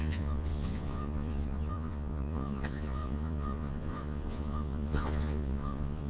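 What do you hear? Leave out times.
Geese honking.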